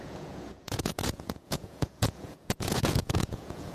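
Electrical crackling in the audio line, most likely the presenter's microphone: irregular sharp pops and crackles over a hiss, starting about a second in and dying away near the end. It is interference noise, called "ruido" (noise) at the moment it happens.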